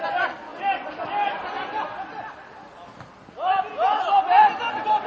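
Several voices shouting on a football pitch, overlapping, in two spells: at the start and again from about three and a half seconds in.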